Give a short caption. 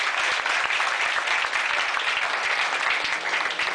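A roomful of people applauding.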